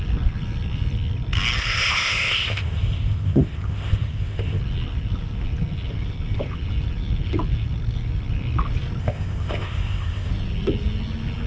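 Steady wind and water noise around a small drifting boat, with two brief high buzzing bursts of about a second each: one about a second in and one near the end.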